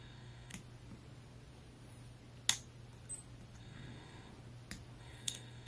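Sparse, faint clicks of a steel pick prying at a watch's SR626SW button-cell battery and its holder as the battery is worked out, about six small ticks. The sharpest comes about two and a half seconds in, followed at once by a brief high metallic ping.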